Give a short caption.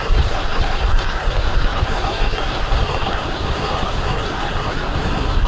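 A truck engine running steadily, a dense sound strongest in the low end that goes on without a break.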